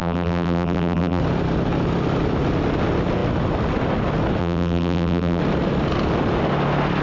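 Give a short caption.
Motorbike engine and road noise from riding in traffic, with the engine note shifting now and then.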